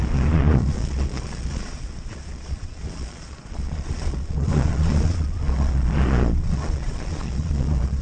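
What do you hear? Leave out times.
Wind rushing over the microphone during a fast ski descent, mixed with skis scraping and hissing through chopped-up chunky powder.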